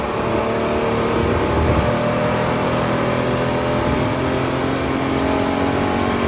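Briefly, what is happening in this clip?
Porsche 911 GT3's flat-six engine heard from inside the cabin, revving up through the gears.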